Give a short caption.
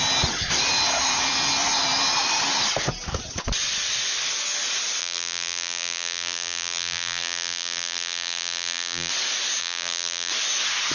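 Portable band saw running as it cuts through a metal bar held in a vise.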